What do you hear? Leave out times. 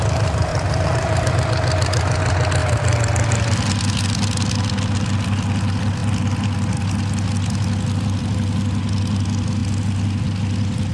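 Kamov Ka-26 helicopter running, its two nine-cylinder radial piston engines and coaxial rotors giving a steady drone.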